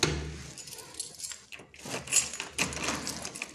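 Keys jangling on a ring and clicking in a door lock while the door handle is worked: a run of sharp clicks and metallic rattles that cuts off suddenly near the end.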